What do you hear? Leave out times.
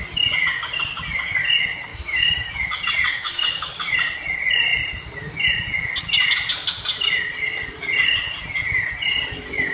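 Night chorus of insects.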